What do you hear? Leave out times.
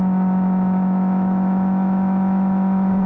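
BMW GS motorcycle engine running while riding along at road speed.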